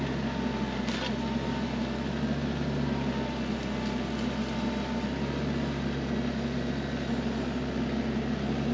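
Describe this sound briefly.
TYM T474 compact tractor's diesel engine running steadily while working the hydraulic Mini Clip tree shear.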